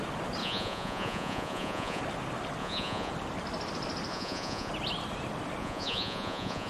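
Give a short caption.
A babbling brook: water running steadily, with frequent short, high chirps from small birds over it.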